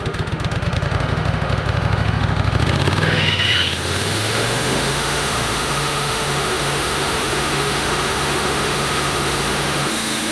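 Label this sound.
sawmill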